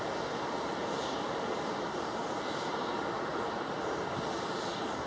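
Boeing 777-300 airliner's twin jet engines on final approach at low thrust, a steady, even rush of jet noise as it flares over the runway for landing.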